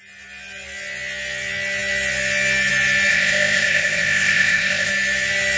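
A steady electric hum with a thin high tone above it, fading in over the first two seconds and then holding.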